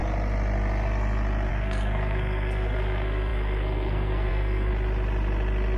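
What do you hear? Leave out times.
Telehandler's diesel engine running steadily.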